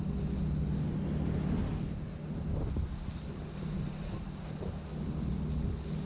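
Suzuki outboard engine running steadily as the boat trolls, with wind buffeting the microphone and water rushing along the hull.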